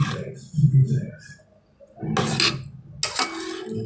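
Steel spoon scraping and knocking against a stainless steel pot while stirring curdled milk, gathering the vinegar-set curds in the whey. A few separate scrapes and clinks, the loudest in the second half.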